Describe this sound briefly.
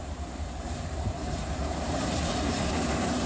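A pair of electric locomotives running light past on the track, wheels rumbling and clicking over the rail joints.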